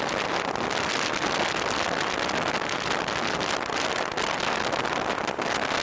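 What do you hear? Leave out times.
Steady heavy wind rush and buffeting on the microphone of a camera mounted on a Cagiva Raptor 650 motorcycle riding fast, burying the engine's note.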